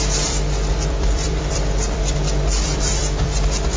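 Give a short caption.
Hands rolling a log of semolina dough back and forth on a granite countertop: soft, repeated rubbing strokes over a steady low hum.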